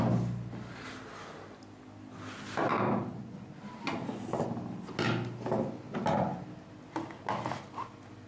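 TOTAL screwdrivers being pulled from their plastic stand and laid down on a hard table: a dozen or so irregular clacks and knocks of plastic handles and steel shafts, the loudest near the start and about three seconds in.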